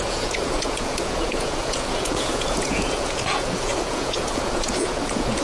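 People eating with their fingers: soft chewing and lip-smacking clicks, scattered and irregular.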